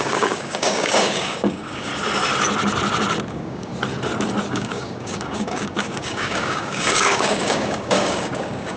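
Steel blade of a 100-foot tape measure sliding out of its case through an oily rag: an uneven rubbing, scraping slither with scattered clicks and ticks from the reel.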